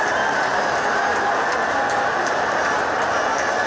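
Steady crowd din filling a football stadium, with a few faint, brief whistle-like tones above it.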